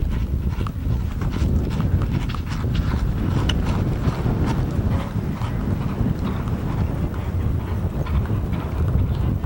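Polo ponies galloping on turf: quick, irregular hoofbeats over a steady low rumble.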